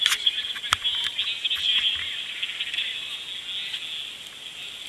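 Sound aboard a paddled canoe: a busy high hiss of water splashing, with a sharp knock about a second in.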